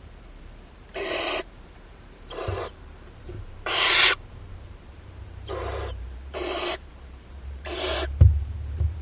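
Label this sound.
owl chick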